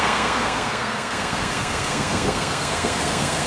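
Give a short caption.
Alstom Citadis 402 tram pulling away.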